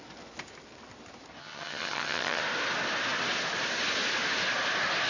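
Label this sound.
train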